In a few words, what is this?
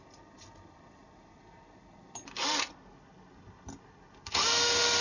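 power tool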